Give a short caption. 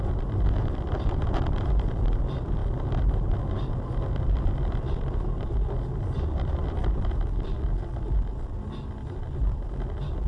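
Loud, steady driving noise of a car on the road, picked up inside the car by a dashcam microphone.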